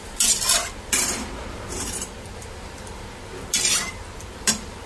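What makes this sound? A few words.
skimmer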